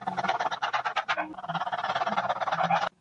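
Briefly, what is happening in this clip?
Graphite pencil scratching rapidly back and forth across paper in dense hatching strokes.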